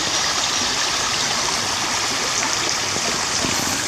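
A small mountain stream flowing, a steady, even rush of water.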